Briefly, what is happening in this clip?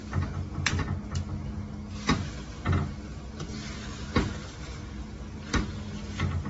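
Plastic spatula stirring and folding thick, sticky glutinous rice and palm sugar mixture in a nonstick frying pan, giving irregular soft clicks and knocks as it scrapes and taps the pan, over a faint steady hum.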